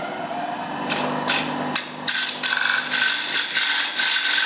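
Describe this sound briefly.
Record Power wood lathe.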